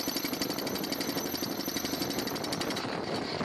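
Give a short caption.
Tracked hydraulic post pile driver's hammer pounding a steel post into the ground with a loud, continuous stream of rapid blows.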